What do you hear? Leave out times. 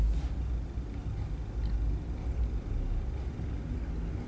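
Steady low rumble.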